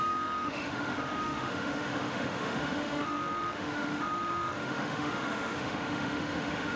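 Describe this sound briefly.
Heavy diesel engines of a Cat 6015B hydraulic excavator and a haul truck running steadily.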